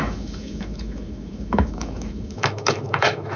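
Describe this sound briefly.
Kitchen handling sounds: a wooden spoon scooping and stirring thick Greek yogurt in a glass bowl, with scattered clicks and knocks of the spoon against the bowl.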